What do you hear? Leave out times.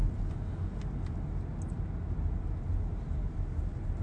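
Steady low rumble of a moving car: road and engine noise heard from inside the cabin.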